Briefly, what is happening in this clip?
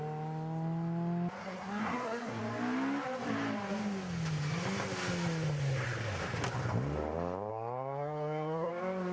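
Rally cars, VW Golfs among them, driven flat out in a run of short clips. The engines rev high, their pitch climbing through each gear and dropping back at every shift or lift, with abrupt jumps in sound where the clips cut.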